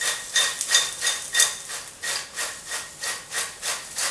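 Popped popcorn being tossed in a large glass bowl: a rhythmic rustling swish of the kernels sliding against the glass, about three times a second.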